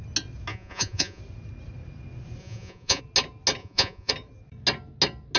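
Hammer striking the guide pin of a disc brake caliper, metal on metal: a few taps, a pause, then a quicker run of about eight taps at roughly three a second.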